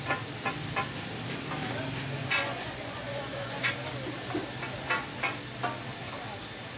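Chopped chicken and chutney sauce sizzling on a large flat tawa griddle, with a dozen or so sharp, irregular clinks of a metal spatula striking the griddle as the food is stirred.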